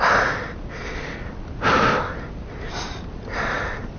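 A dirt-bike rider breathing hard, about four heavy breaths, the two loudest near the start and about two seconds in: he is winded and exhausted from the ride.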